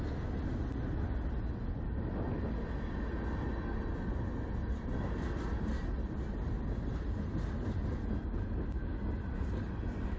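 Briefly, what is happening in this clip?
Freight cars of a manifest train rolling past close by, including covered hoppers: a steady loud rumble of steel wheels on the rails, with some clickety-clack.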